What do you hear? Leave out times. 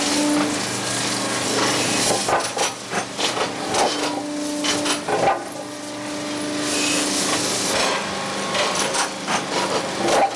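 Track-renewal machine at work laying concrete railroad ties: a steady mechanical hum that swells and fades, under frequent irregular clanks, knocks and scraping of ties and steel.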